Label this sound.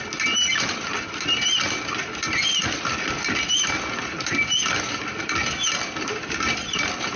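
hand pump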